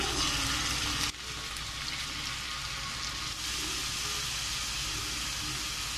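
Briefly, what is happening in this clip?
Marinated boneless chicken pieces sizzling in hot oil in a frying pan: a steady frying hiss with an occasional small pop.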